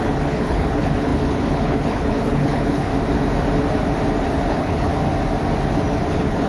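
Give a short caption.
Bakery machinery running: a steady, unbroken hum and rush with a few constant tones in it.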